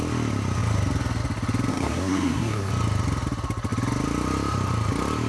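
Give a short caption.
Motorcycle engine running, its note rising and falling as it is revved.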